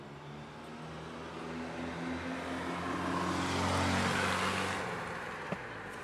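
A car driving past on the street. Its engine hum and tyre noise build to a peak about three and a half seconds in, then fade.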